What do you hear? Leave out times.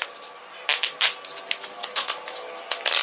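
Handling noise of Bose QuietComfort 35 II over-ear headphones being turned and flexed in the hands.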